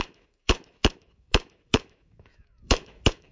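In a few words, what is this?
pistol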